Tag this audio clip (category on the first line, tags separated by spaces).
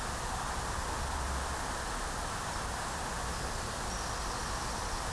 Soundscapes > Nature
phenological-recording field-recording alice-holt-forest soundscape nature meadow raspberry-pi natural-soundscape